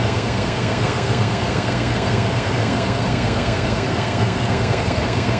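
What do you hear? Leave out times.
Steady hum and hiss of an over-the-range microwave's vent fan.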